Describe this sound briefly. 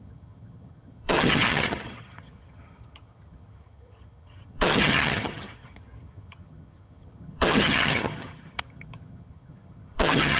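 Soviet SKS semi-automatic rifle firing 7.62x39 Romanian steel-case surplus.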